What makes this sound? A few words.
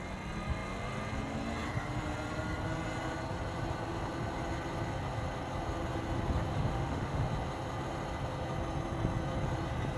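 vehicle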